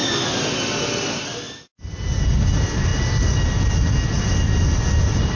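Steady high-pitched jet turbine whine over a hiss. The sound cuts out briefly about two seconds in, then returns with a heavier low rumble beneath the whine.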